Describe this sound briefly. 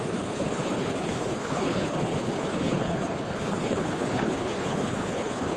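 Ocean surf: waves breaking and white water rushing in a steady wash.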